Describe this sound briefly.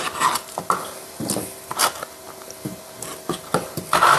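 Large kitchen knife cutting peeled raw potatoes into chunks on a plastic cutting board: irregular sharp knocks of the blade striking the board, often several in quick succession, with short pauses between.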